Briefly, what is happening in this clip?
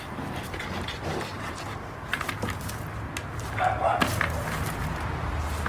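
Wood-chip potting medium being pressed and shifted by gloved hands in a plastic pot: irregular crunches, rustles and small clicks of the chips.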